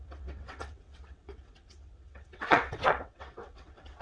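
Clear plastic photocard sleeves rustling and clicking as they are handled, with a louder clatter about three seconds in as the three-ring binder's metal rings are opened.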